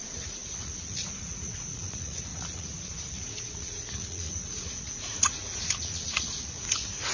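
A man eating poori and chicken curry by hand, chewing noisily and smacking his lips over a low rumble, with a few sharp smacks in the second half.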